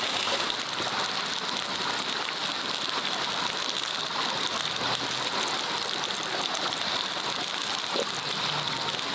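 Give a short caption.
Homemade pork sausages sizzling in hot fat in a frying pan: a steady, dense hiss with light crackling throughout.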